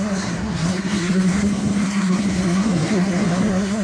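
Several 125cc two-stroke motocross bikes racing, their engine notes rising and falling as the riders rev through the course, over a steady low hum.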